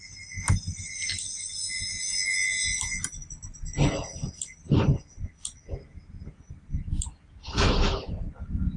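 Computer mouse clicking: a handful of single clicks at irregular intervals as anchor points are placed with a drawing program's pen tool, with a few short, soft puffs of noise in between.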